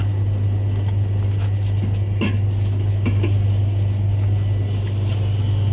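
Steady low hum of the shop's background, with a sharp click about two and a half seconds in and a few light clicks near the end from the handheld phone being handled.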